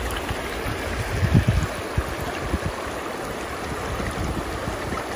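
Shallow river water flowing over a stony bed: a steady rush, with a few low bumps in the first couple of seconds.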